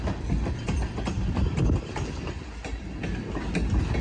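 Freight train of tank cars rolling past on steel rails, its wheels clicking again and again over a steady low rumble.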